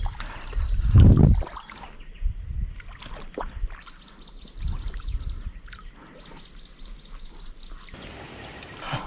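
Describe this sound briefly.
Water splashing and sloshing as a hooked fish is played in the shallows and brought toward a landing net, with irregular deep thumps and scattered sharp clicks.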